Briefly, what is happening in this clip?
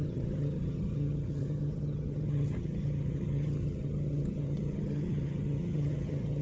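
An engine running steadily, a low even hum that swells and eases slightly.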